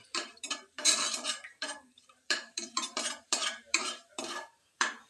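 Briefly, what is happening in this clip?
Steel spatula scraping and knocking against the inside of a metal pressure cooker in quick, irregular strokes, stirring bay leaves and whole spices frying in mustard oil.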